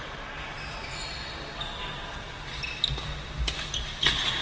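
Badminton rally in a large hall: several sharp racket hits on the shuttlecock in the last two seconds, with shoes squeaking on the court floor and footfalls.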